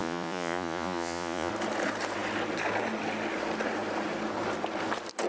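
Outboard motor on a small aluminium jon boat running steadily at speed, with a rush of wind and water. A few sharp knocks come near the end.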